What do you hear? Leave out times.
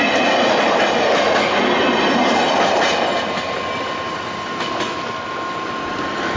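Passenger train horn giving a short blast.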